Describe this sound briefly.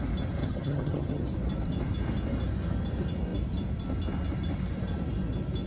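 Covered hopper cars of a Union Pacific freight train rolling past: a steady rumble of steel wheels on rail, with a faint thin whine that comes and goes.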